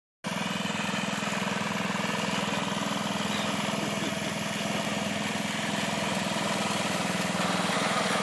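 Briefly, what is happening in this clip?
Husqvarna riding lawn mower's engine running steadily while the mower is driven across the grass, its note shifting slightly now and then.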